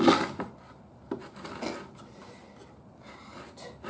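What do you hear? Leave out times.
Bungee cord being stretched and worked around a wooden radio cabinet as a clamp for a glued joint.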